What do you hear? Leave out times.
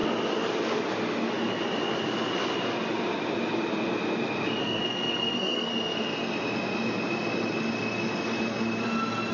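New York City subway train (R160A-2 cars) running into the station along the platform: a loud, continuous rumble of wheels on the rails.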